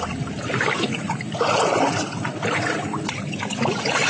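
Shallow water sloshing and trickling around the legs of someone wading through knee-deep water, with a couple of faint knocks near the end.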